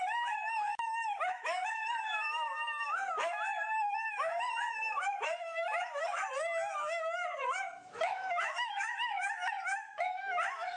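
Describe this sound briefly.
Two huskies howling together: long, wavering howls that keep rising and falling in pitch and overlap each other, with only brief breaks.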